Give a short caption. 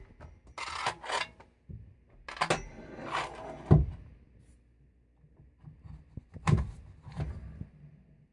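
A plastic Beam central vacuum floor brush being handled and shifted on a concrete floor: several bursts of scraping and rubbing, with a few sharp knocks. The vacuum itself is not running.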